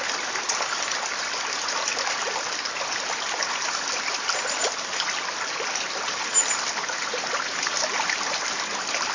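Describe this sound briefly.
Small rocky stream running: water trickling and splashing over stones into a pool, a steady, even rush.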